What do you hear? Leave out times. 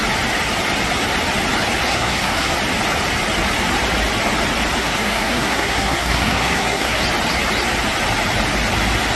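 Shallow mountain stream rushing over rocks and small cascades: a steady, even splashing rush. Faint high chirps come through a few times.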